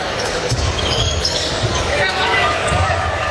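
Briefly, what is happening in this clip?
Sound of an indoor basketball game in a large echoing hall: a basketball bouncing on the hardwood court, with players' and spectators' shouts and calls throughout.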